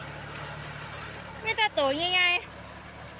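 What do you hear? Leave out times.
L36 tractor's diesel engine running steadily under load, pulling a three-disc plough through sugarcane stubble.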